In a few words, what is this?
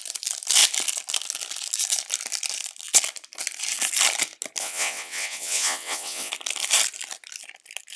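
foil wrapper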